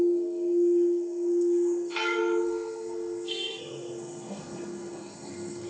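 Large brass temple bell, rung by pulling its chain, humming as it dies away, its tone swelling and fading in slow pulses. It is struck again, more lightly, about two seconds in, and rings on more faintly to the end.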